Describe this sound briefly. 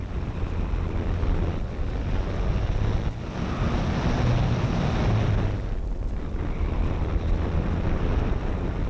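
Airflow rushing over the microphone of a small camera riding on an E-flite Apprentice RC plane in flight, mixed with the plane's electric motor and propeller.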